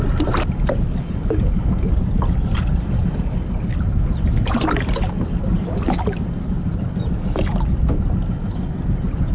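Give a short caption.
Steady low wind rumble on the microphone and water lapping against a small aluminium boat's hull, with scattered short knocks and splashes.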